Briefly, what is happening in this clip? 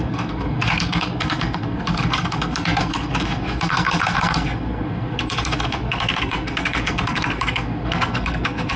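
Typing on a Cooler Master CK351 keyboard with optical brown tactile switches: irregular runs of keystroke clicks.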